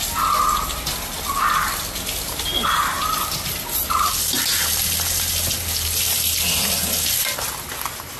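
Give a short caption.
A metal spoon scraping and clinking against a cooking pot as cooked chicken masala is spooned in over hot ghee, with a faint sizzle.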